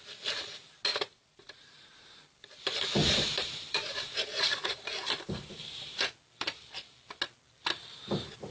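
A spoon clicking and scraping against a small bowl of gram flour and rose water, sparse at first, then busier and near-continuous from about three seconds in.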